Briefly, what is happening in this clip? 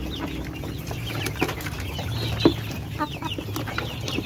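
Chickens clucking and calling, many short high falling calls scattered throughout, with light rustling and taps from hands working through the floor litter.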